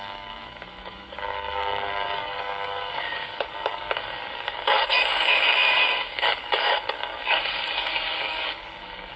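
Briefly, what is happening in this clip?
Unitra Eltra Donald MOT-763 pocket radio on the medium-wave band giving out only static hiss and buzzing interference, with no station received. The interference swells in bursts.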